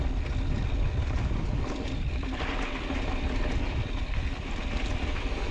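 Mountain bike rolling fast down a hardpacked dirt trail: a steady rumble of tyres on dirt and gravel with wind buffeting the microphone, and short rattles and clicks from the bike over small bumps.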